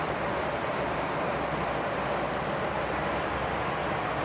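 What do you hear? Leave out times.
Steady rushing air noise on the flight deck of an Airbus A321-200 in flight: an even, unbroken roar of airflow and aircraft noise.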